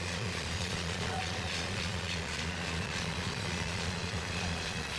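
Intermodal freight train's container and trailer flat cars rolling past: a steady rumble with irregular wheel clicks.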